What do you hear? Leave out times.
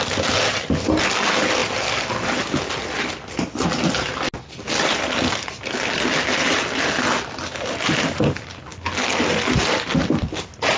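A clear plastic bag crinkling and rustling as it is pulled off and crumpled from around an inverter, with a few sharper knocks along the way.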